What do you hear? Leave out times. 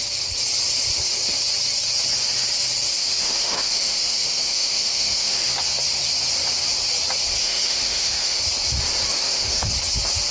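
A steady, high, dense chorus of cicadas.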